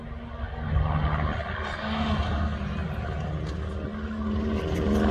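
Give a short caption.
Rally car running hard on a gravel stage, growing louder as it comes nearer, its engine note stepping up and down a few times.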